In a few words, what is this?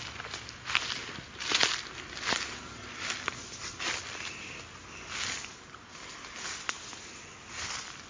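footsteps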